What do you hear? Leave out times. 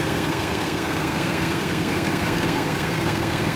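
MV Agusta F4 750S inline-four motorcycle engine idling steadily at its exhaust muffler.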